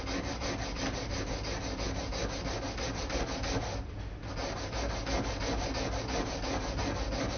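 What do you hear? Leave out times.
Steel woodblock carving knife being honed on a 1000-grit diamond stone: continuous back-and-forth rubbing strokes of the blade on the diamond plate, with two brief breaks. The edge is being touched up rather than reshaped.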